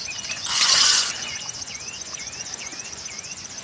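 A hooked grass carp splashing at the surface about a second in, a short rush of water that is the loudest sound. Under it, a steady high insect trill, and a bird repeats a short rising call four times.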